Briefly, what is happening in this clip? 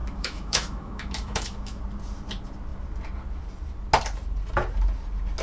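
Scattered light clicks, taps and rustles of a folding smartphone being slid out of its black cover and handled.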